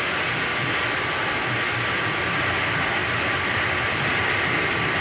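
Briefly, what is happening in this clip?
São Paulo Metrô Fleet J subway train running at speed through a tunnel, heard from inside the car: a loud, steady rumble of wheels on rail with a steady high whine over it.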